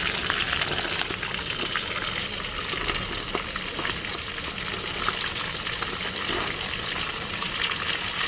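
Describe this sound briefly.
Fish frying in hot oil in a large aluminium pot.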